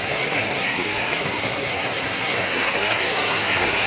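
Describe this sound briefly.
Fountain jets spraying and falling back into a lake: a steady rushing, splashing water noise.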